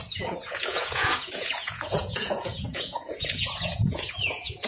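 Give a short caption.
Close-up eating sounds: small wet clicks and crunches of fried fish and raw cucumber being chewed.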